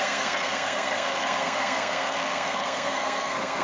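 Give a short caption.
Case IH 8230 combine running steadily while harvesting soybeans: a continuous whir of engine and threshing machinery.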